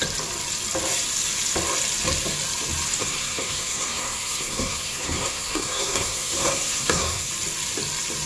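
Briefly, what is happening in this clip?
Meat and onions sizzling as they brown in a stockpot, with a spatula stirring and now and then knocking against the pot.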